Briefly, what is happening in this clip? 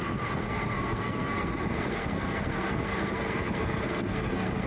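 Yamaha VMax 250 HP four-stroke outboard running steadily while towing a water skier, with wind on the microphone and the wash of the wake.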